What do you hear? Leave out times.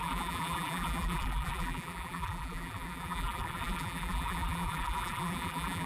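Downhill mountain bike rolling fast over a dirt and stony trail: a steady rumble and rattle from the tyres and the bike, with wind noise on the microphone and a few sharp thumps as it hits bumps.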